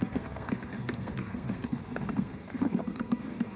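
Electric mochi-making machine pounding a smooth ball of mochi dough: the dough is slapped and thumped against the bowl as it turns, making soft, irregular thuds several times a second.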